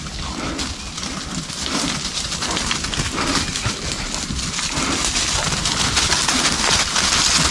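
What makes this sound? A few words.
dog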